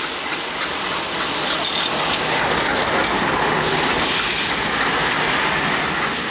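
Blue passenger coaches of a diesel-hauled train, behind a WDG-3A locomotive, rolling past close by on the adjacent track, a steady noise of wheels running on rail, as the train arrives at a station.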